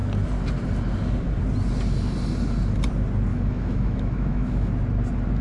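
A few light clicks of a camera gimbal being handled during balancing, over a steady low background hum.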